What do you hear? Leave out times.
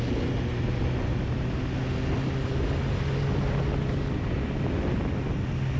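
BMW S1000RR's inline-four engine running at a steady cruise, its pitch drifting only slightly, under constant wind noise on the microphone.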